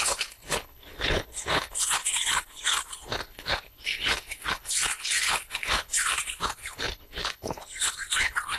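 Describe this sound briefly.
Ice being bitten and chewed close to the microphone.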